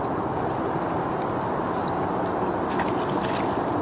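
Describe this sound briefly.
Steady rumble of Highway 101 rush-hour traffic.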